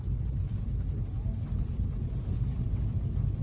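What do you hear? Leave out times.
Car driving along: a steady low rumble of engine and road noise.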